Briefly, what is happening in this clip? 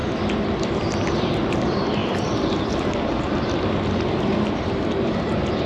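Steady outdoor street background, a constant hum and hiss.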